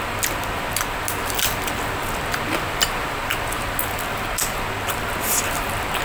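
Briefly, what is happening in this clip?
Close-miked eating of fried bacem fish.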